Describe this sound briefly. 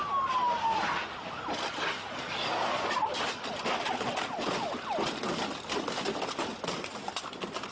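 A car engine drones low and steadily while driving.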